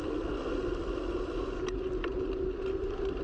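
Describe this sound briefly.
Steady loud rush of wind and tyre noise on the camera's microphone as a mountain bike descends a paved road at high speed, with frequent small rattles and clicks from bumps and potholes in the asphalt.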